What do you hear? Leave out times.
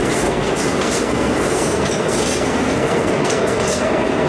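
New York City subway train of R160 cars running past on an elevated steel viaduct.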